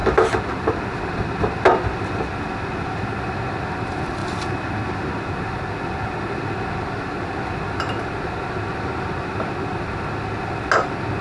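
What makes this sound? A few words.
metal pan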